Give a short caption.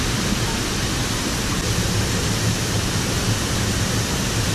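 Waterfall rushing: a loud, even roar of falling water.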